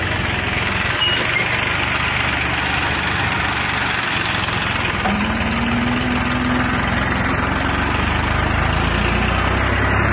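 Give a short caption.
Diesel tractor engine running steadily under load as it drags a rear leveling blade through loose soil.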